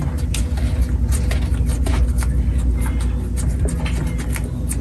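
Cotton swab scrubbing inside the vented loop fitting of a boat's toilet waste line to clear deposits: faint scratchy rubbing with small irregular clicks, over a steady low hum.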